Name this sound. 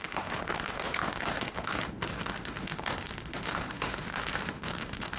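packaging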